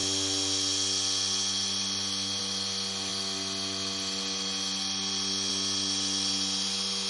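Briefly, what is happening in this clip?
Ryobi cordless dual-action polisher running steadily while cutting car paint with compound, a constant motor whine that swells slightly in loudness now and then.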